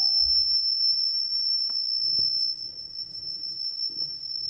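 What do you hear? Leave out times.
Audio feedback tones from a Skype group call between computers placed close together.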